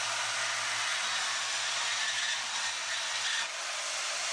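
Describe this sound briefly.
Bauer 10-amp variable-speed portable band saw running and cutting metal, first through an aluminum extrusion.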